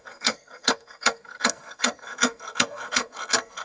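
Steady, evenly spaced hammer taps, about two and a half a second, driving a piston and connecting rod through the cylinder liner of an SMD-62 diesel engine.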